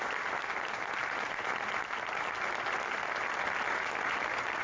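Theatre audience applauding steadily: dense, continuous clapping from many hands.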